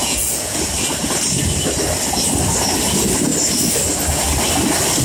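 Freight train boxcars rolling past: a steady rumble of steel wheels on rail with an irregular clatter as the wheels cross the rail joints.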